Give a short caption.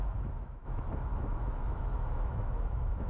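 Heavy trucks running past on a road: a loud, steady low rumble of engines and tyres.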